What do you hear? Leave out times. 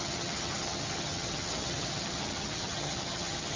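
Spring-fed waterfall pouring out of a cave mouth in a rock bluff: a steady, unbroken rush of falling water.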